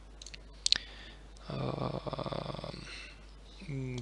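A single mouse click about a second in, then a man's wordless, steady-pitched hum lasting over a second.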